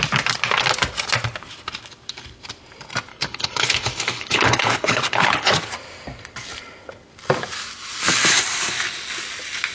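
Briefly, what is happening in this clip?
Paper crinkling and rustling with scattered clicks and knocks as a paper coffee filter and the parts of a drip coffee maker are handled.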